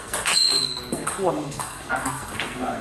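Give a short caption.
Table tennis ball being hit by bats and bouncing on the table, sharp clicks at irregular intervals, with people talking throughout.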